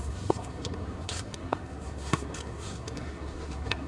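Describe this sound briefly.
Tennis balls being hit and bouncing on a hard court.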